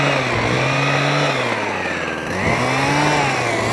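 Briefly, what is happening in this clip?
Small petrol hedge trimmer engine running under load.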